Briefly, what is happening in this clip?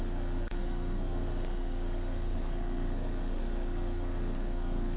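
Car engine idling, a steady low hum with a faint regular pulse in the rumble, heard inside the cabin.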